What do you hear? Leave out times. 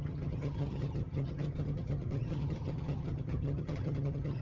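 Small boat engine idling, a steady low drone, with a few faint knocks over it.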